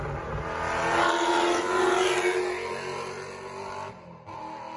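Racing touring car going past at speed, its engine note swelling to its loudest about two seconds in and then fading as it goes away; the sound drops off briefly about four seconds in.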